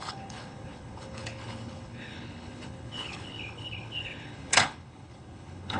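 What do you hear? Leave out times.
A single shot from a small bow.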